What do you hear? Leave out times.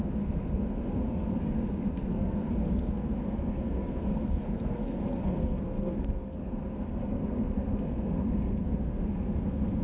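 Steady wind and road noise on a racing bicycle's onboard camera microphone while riding at race speed: a constant low rush with no breaks.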